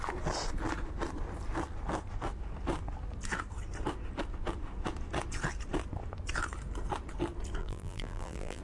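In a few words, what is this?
ice chewing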